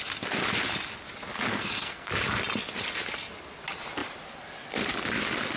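Irregular crunching and cracking sounds: a handful of sharp cracks and short noisy scrapes spread over several seconds.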